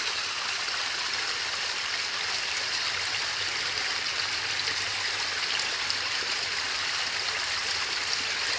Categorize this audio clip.
Soundscapes > Nature